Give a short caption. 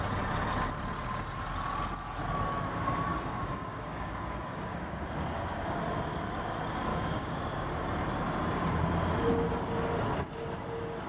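Diesel semi-trucks pulling belly-dump gravel trailers driving past in street traffic, engines running. The sound changes abruptly several times.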